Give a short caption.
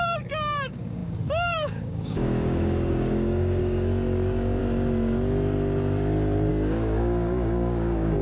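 Polaris RZR side-by-side UTV engine heard from inside the cab.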